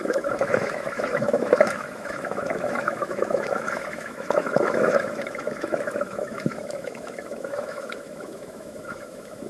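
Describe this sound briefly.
Muffled underwater gurgling and sloshing of sea water as heard by a submerged camera.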